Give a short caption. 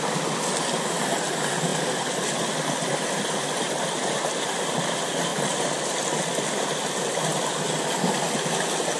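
Small rocky stream rushing steadily through a narrow rock chute.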